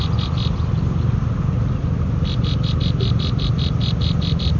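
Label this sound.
insect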